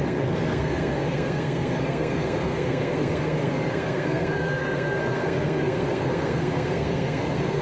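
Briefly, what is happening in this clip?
A freight train hauled by 2ES5K 'Ermak' electric locomotives passing.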